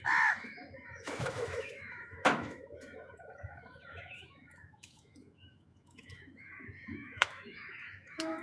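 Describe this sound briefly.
House crows feeding: sharp, scattered taps of their beaks pecking at food.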